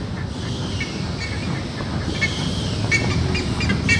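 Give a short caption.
Steam locomotive No. 620 moving slowly over pointwork with steam hissing from around its cylinders, its low rumble growing louder as it comes closer.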